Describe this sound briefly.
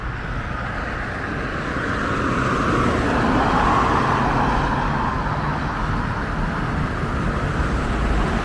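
Road traffic: cars passing on a street.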